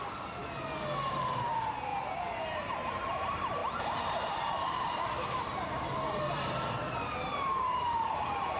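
Concert audience screaming over the show's loud opening soundtrack. Many overlapping high rising and falling wails run throughout, and a siren-like sweep returns about every five seconds.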